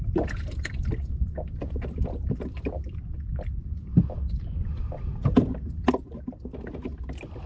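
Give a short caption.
Water slapping and lapping against the hull of a small wooden sampan at sea, over a steady low rumble of wind and waves, with scattered irregular knocks and clicks.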